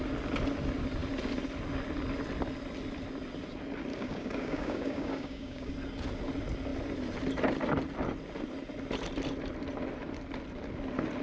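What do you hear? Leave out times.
Specialized Stumpjumper EVO mountain bike riding down a dirt trail: knobby tyres rolling over dirt and rock with a steady hum, and scattered knocks and rattles from the bike over bumps.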